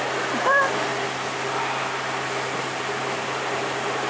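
A brief high-pitched vocal cry about three-quarters of a second in, over a steady low hum.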